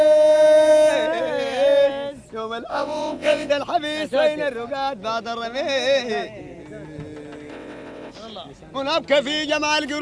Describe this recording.
Tomb Sheik Hamad an-Nyl. In preperation of the dihkr there is singing.